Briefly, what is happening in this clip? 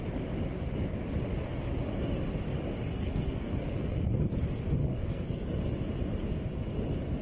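Steady low wind rumble buffeting the microphone of a bicycle-mounted camera, mixed with the bicycle's tyre noise on the asphalt path.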